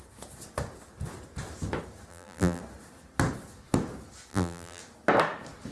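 Wooden rolling pin rolling and knocking on a sheet of laminated croissant dough over a stainless steel bench: a string of dull thumps, roughly one every half second to second, the loudest near the end.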